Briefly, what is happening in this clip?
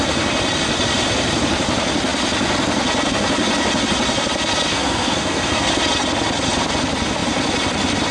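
Chinook twin-turbine tandem-rotor helicopter running steadily: a dense rotor and engine noise with a steady high turbine whine, unchanging throughout.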